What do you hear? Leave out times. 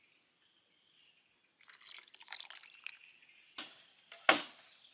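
Cleaver chopping raw Muscovy duck on a wooden chopping board.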